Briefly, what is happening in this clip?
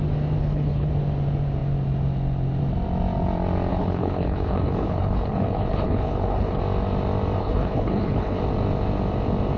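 Motorcycle engine and exhaust running steadily while riding, over a dense low rumble.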